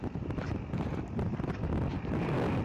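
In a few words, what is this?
pickup engine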